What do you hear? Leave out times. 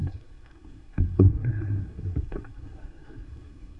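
Paddling an open canoe: water splashing and gurgling along the hull.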